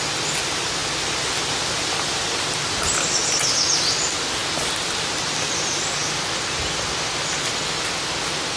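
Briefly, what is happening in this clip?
Steady outdoor background hiss with a few short clicks and knocks.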